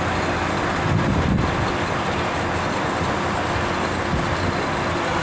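A motorboat engine idling steadily under an even rushing noise, with a brief louder low sound about a second in.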